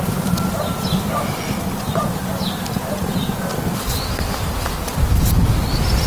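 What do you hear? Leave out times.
Soft pats and taps of floured hands shaping cottage cheese dough into syrnyky patties and setting them down on a floured wooden board.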